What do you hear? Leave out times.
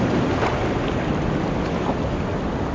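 Sea waves breaking and washing in among boulders on a rocky shore.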